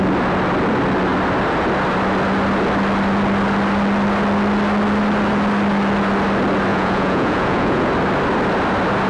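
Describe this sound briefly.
Onboard sound of a ParkZone F4U Corsair RC plane in flight: its electric motor and propeller buzzing steadily under a loud rush of wind.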